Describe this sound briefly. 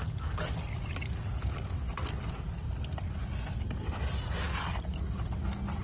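A metal spoon stirring and clinking against the side of a pot of soupy curry, a few faint scrapes and taps over a steady low rumble.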